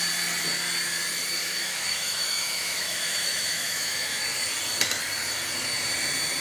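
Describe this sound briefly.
Toy remote-control helicopter's small electric motors and coaxial rotors running with a steady high whine that starts suddenly at the outset. A few sharp knocks sound over it.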